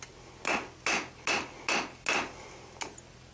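Blacksmith's hand hammer striking a steel hook blank on an anvil: two light taps, then five heavy blows about two and a half a second, each ringing briefly, and one lighter tap near the end.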